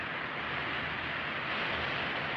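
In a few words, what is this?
wind and waves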